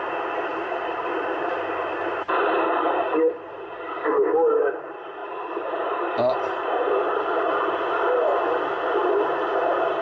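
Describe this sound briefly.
Yaesu FT-450 transceiver receiving the 27 MHz CB band in AM as it is tuned down through the channels: steady, narrow-band static hiss.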